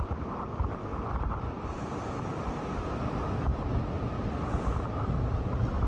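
Wind buffeting the microphone, a steady rushing noise.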